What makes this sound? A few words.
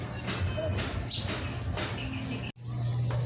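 animal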